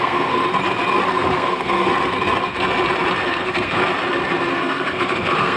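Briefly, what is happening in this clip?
Electric blender motor running steadily with a whirring hum while it beats thick cake batter.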